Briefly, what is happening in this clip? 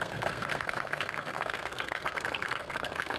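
Small audience applauding: a patter of separate hand claps.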